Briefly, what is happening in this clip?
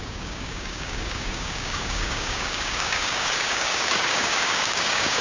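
Steady rain falling, with scattered sharp drop taps.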